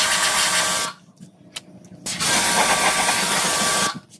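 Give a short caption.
Electric pressure washer spraying a hard jet of water onto a TV circuit board to wash it, in four bursts.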